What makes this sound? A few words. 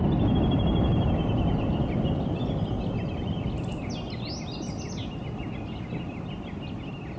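volcanic explosion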